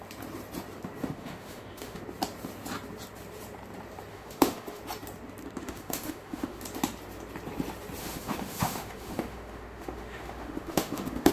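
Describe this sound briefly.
Hands opening a cardboard courier parcel: rustling, tearing and crinkling of cardboard, paper and plastic wrap.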